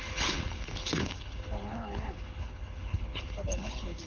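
Footsteps and handling knocks as someone walks over dry garden soil carrying a hose, with one sharp knock about a second in. A brief wavering voice is heard in the middle.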